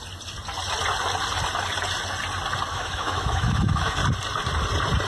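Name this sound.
pouring water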